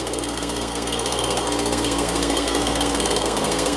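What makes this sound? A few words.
string trimmer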